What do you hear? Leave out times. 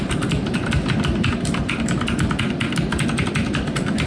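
Fast typing on a Sades K10 mechanical keyboard with clicky Cherry MX Blue clone switches: a continuous clatter of key clicks, picked up by a camera's built-in microphone.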